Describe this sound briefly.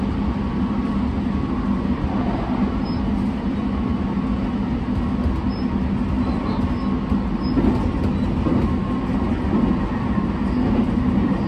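JR Shikoku 6000 series electric train with Toshiba GTO inverter running, heard from inside the car: a steady rumble of wheels on rail and running gear, gradually getting a little louder.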